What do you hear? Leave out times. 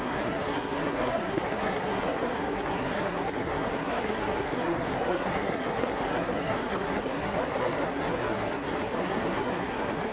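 Steady rush of airflow over the onboard camera of a Skyshadow S800 flying wing in cruising flight, a loud, even noise that holds constant throughout.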